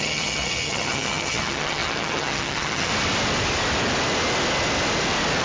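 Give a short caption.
FPV quadcopter's electric motors and propellers, heard through the onboard action camera's microphone.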